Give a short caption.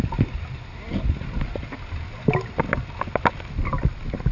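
Muffled underwater noise heard through a camera housing.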